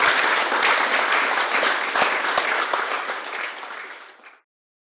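Lecture audience applauding, a dense patter of many hands clapping that tails off slightly and then cuts off suddenly about four and a half seconds in.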